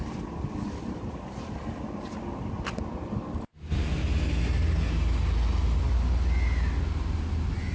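Outdoor ambience: a steady low rumble that breaks off in a brief dropout nearly four seconds in, then comes back louder. Two short bird chirps sound near the end.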